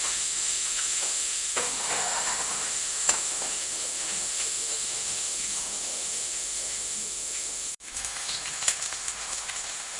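Egg frying in hot oil in a pan: a steady sizzling hiss that cuts out abruptly about eight seconds in, then resumes with crackles and pops.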